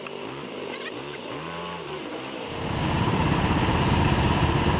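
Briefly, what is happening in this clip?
Small single-cylinder go-kart engine heard from on board.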